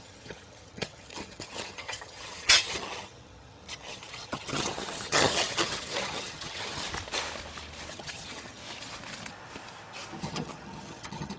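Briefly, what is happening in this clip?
Footsteps and rustling of a person walking outdoors, with scattered clicks and knocks.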